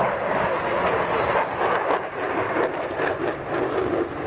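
F-16 fighter's jet engine roaring as the jet banks through a tight display turn: a loud, rough rush of jet noise with a few sharp cracks in it.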